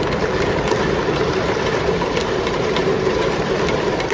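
Baseball stadium crowd murmuring steadily under a dome, with faint scattered claps and one sharp crack a little over four seconds in.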